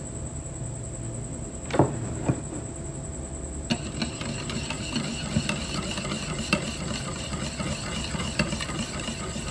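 Wire whisk beating runny cookie batter in a glass bowl: fast scraping and ticking of the wires against the glass, starting about four seconds in and stopping abruptly near the end. Two light knocks come a couple of seconds before it.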